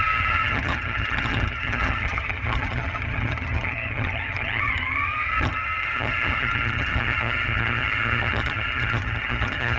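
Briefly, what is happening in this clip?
Electric RC truck's motor and gears whining from on board, the whine rising and falling in pitch as the throttle changes, over a steady low rumble of wind and tyres on wet slush.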